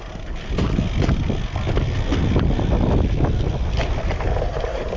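Wind buffeting the microphone over the rattle and knocking of a cyclocross bike's tyres and frame on rough, bumpy dirt as it descends at speed, getting louder about half a second in.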